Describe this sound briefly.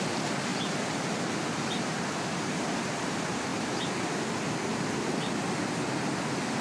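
Fountain water splashing and pouring as a steady rushing hiss: bubbler jets falling back into a pool and water spilling down terraced cascade steps.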